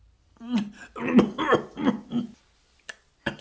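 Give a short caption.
An elderly man coughing and clearing his throat after a sip of water.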